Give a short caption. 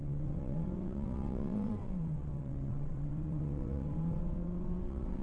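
Mazda CX-30's 150 hp four-cylinder petrol engine at full throttle, accelerating hard from a standstill and revving up to about 6500 rpm.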